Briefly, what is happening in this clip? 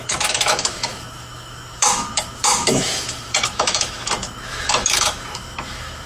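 Ratchet wrench clicking on the brake bracket bolts.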